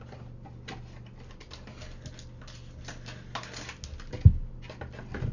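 Cardboard trading-card hobby box being handled and opened by hand: scattered light taps, clicks and scrapes of cardboard, with one sharp thump about three-quarters of the way through.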